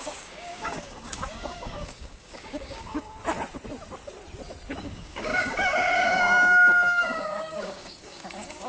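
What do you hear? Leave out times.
A flock of hens and roosters clucking as they peck at scattered feed.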